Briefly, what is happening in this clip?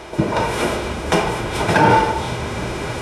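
Knocks and scraping from a particleboard countertop as the round sink cutout is pushed free by hand.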